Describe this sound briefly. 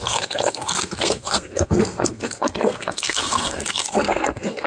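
Close-miked mukbang eating: crunching bites and chewing of fried food and a burger dipped in cheese sauce, with a couple of short pauses.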